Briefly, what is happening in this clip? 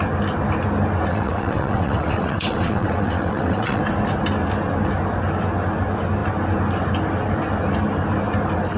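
Close-up chewing and mouth sounds of someone eating fried dried fish with egg and rice by hand.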